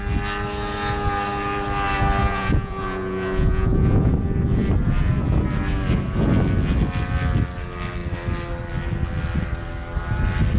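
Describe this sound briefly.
Extra 300 58-inch RC aerobatic plane flying overhead, its motor and propeller note swinging up and down in pitch as it manoeuvres.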